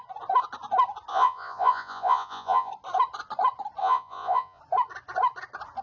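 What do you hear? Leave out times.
White-breasted waterhen (ruak-ruak) calling.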